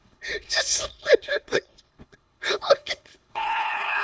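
A man laughing hard in short, breathy, high-pitched bursts, in two bouts. Near the end the wrestling clip's own sound cuts in suddenly and runs on steadily.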